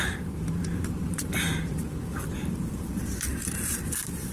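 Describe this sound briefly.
Thin plastic wrapping being peeled by hand off a small headphone adapter: scattered crinkles and little tearing clicks over a steady low hum.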